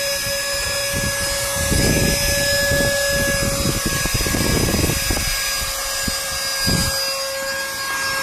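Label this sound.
vacuum cleaner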